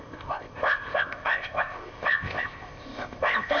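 Search-and-rescue dog barking repeatedly at a hidden person, about one bark every half second to a second. This is its bark indication, confirming the find.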